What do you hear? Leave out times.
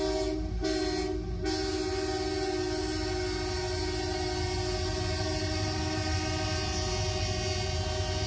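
Norfolk Southern diesel locomotive's air horn held as a steady chord.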